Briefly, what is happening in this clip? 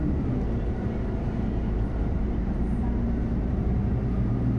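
Cabin sound of a Scania Castrosua New City articulated bus with a compressed-natural-gas engine and ZF Ecolife automatic gearbox, under way.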